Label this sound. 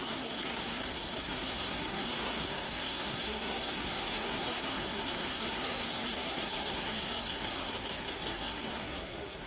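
engine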